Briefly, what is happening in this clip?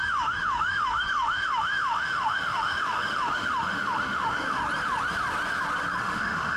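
Fire engine sirens sounding a fast yelp.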